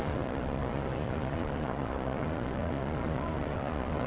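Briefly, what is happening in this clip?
A passenger ferry's engines running steadily under way, a constant low rumble with a steady hum, mixed with wind and water rush.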